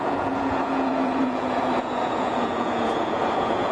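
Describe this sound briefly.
RET type SG2/1 metro train pulling into the platform and slowing to a stop. The rolling noise of the train on the rails grows loud as it arrives, with several whining tones that slowly fall in pitch as it slows.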